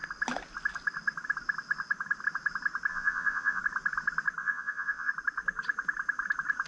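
A frog calling: a steady, rapid trill of about ten even pulses a second that runs without a break, with a faint, high, steady whine above it.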